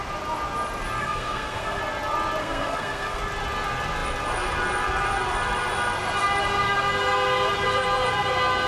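City street traffic: a steady low rumble of motor vehicles with a continuous, unwavering ringing tone over it that grows slightly louder.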